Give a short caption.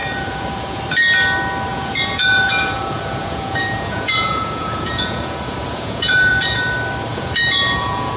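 Wind chimes ringing faintly.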